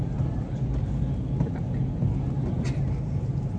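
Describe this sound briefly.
Steady low hum of a large store's background noise, with a few faint light knocks.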